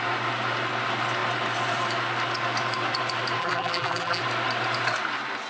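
Metal lathe running, its boring bar cutting the cylinder opening of an aluminium Honda motorcycle crankcase to enlarge it: a steady motor hum with regular ticks about three times a second. The motor hum stops about five seconds in and the machine winds down.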